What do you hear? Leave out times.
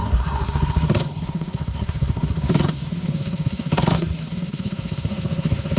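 Converted lawnmower engine, a single-cylinder mounted vertically, running on the bench and revved in about five short bursts, turning the go-kart clutch's belt drive and the rear axle.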